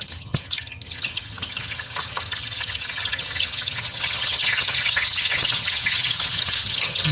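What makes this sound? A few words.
frying food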